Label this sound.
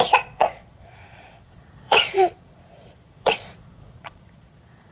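child cough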